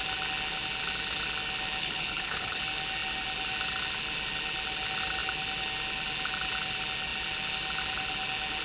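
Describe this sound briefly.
Maxtor 8051A 41MB hard drive seeking rapidly and continuously under the hdmotion test, its heads chattering back and forth in a fast, buzzing stream of ticks over a steady whine from the spinning platters. The owner describes the drive's bearings as not very good.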